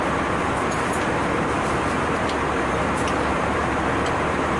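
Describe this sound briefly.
Steady rushing cabin noise of an airliner in flight, the jet engines and airflow, with a few faint light clicks scattered through it.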